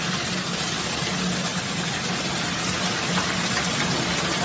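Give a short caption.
Stainless-steel vegetable processing machine running, its mesh-belt conveyor carrying cauliflower florets: a steady hum under an even rushing hiss.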